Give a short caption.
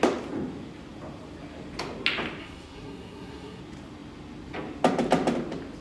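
Pool balls clacking in a nine-ball game.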